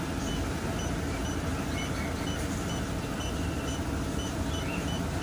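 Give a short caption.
Suzuki Access 125's single-cylinder fuel-injected engine idling steadily, at about 1,500 to 1,750 rpm.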